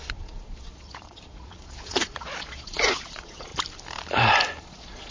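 A man's short effortful grunts and breaths, three of them, as he hauls a pike up through a hole in the ice by hand on the line.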